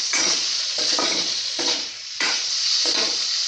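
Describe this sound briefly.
Cottage cheese cubes frying in oil in a pan and being stirred.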